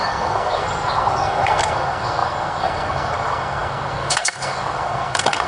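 Power stapler firing staples through wire mesh into a wooden frame: a sharp shot about four seconds in, then a quick burst of three or four more about a second later, with a lighter click earlier on.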